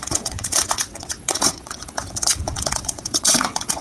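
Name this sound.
foil wrapper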